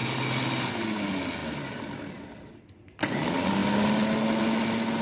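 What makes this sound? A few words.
electric winch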